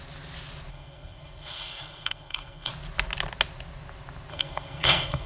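Scattered, irregular keystrokes on a stock, unlubed HHKB Pro 2 with Topre switches: a dozen or so light clicks between one and a half and three and a half seconds in, then one sharp, much louder key strike about four and a half seconds in, followed by a few more.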